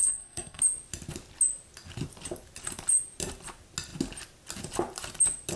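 Metal potato masher pressing fork-tender boiled butternut squash in a glass bowl: soft mashing strokes about one or two a second, several with a light clink of metal against glass.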